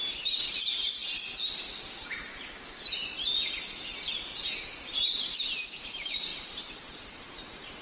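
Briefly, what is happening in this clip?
Forest birds calling in a dense chorus: many quick, high, down-slurred chirps overlapping without a break.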